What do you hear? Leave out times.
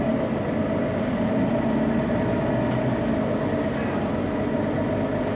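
Mercedes-Benz Citaro bus's OM 457 hLA inline-six diesel idling steadily at a stop, heard from behind, with a steady whine over the engine note.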